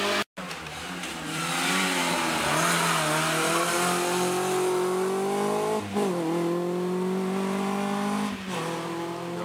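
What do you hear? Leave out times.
Rally car engines at hard throttle through corners, the pitch rising and falling again and again with revving, lifts and gear changes. Two abrupt cuts split the sound into three separate passes.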